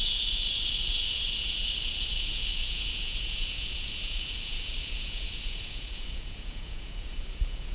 Sound effects > Objects / House appliances
product from Ikea